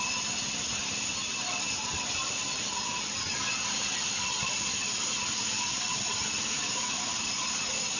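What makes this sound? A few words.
band saw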